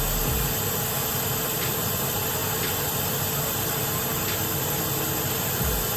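An 18-wheeler's engine running steadily, heard from under the truck with a strong, even hiss over it. It cuts off suddenly near the end.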